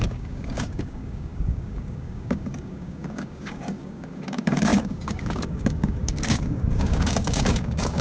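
Small plastic toys clicking and clattering against each other and the tub as a hand rummages through a plastic storage bin, with a steady low rumble underneath.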